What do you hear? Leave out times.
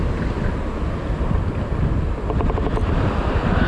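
Sea waves washing against rocks, with wind buffeting the microphone.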